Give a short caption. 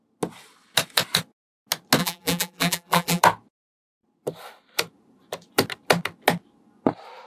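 Small magnetic balls clicking sharply as panels of them are snapped against each other and set in place, in quick clusters of clicks with short pauses between.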